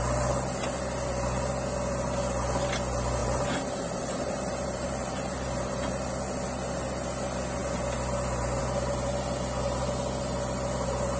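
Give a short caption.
Diesel engines of a JCB backhoe loader and a tipper lorry running steadily, the low engine note dipping briefly a few times.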